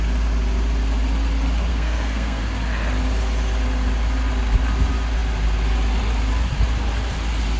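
Wheeled excavator's diesel engine running steadily while it works, with two brief knocks in the second half.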